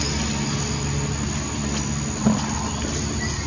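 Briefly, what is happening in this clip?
Outdoor ambience: a steady high-pitched insect drone over a low steady rumble, with scattered faint short chirps throughout and a couple of light clicks.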